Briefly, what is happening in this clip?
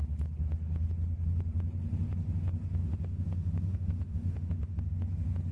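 The engine of a hot-rodded 1967 Oldsmobile Cutlass convertible running steadily as the car cruises slowly in traffic, heard from inside the car.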